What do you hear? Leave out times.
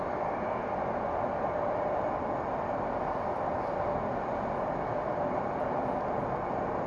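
Running noise inside a Tokyu 5050-series electric train car (set 5177F) between stations: a steady rumble of wheels on rail.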